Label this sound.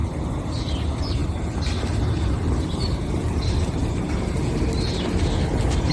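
bird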